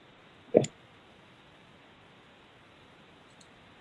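A few short clicks in otherwise quiet line noise: one sharper click about a second in and faint ones near the end, like computer mouse clicks while a shared document is handled.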